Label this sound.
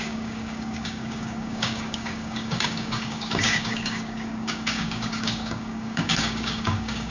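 phone parts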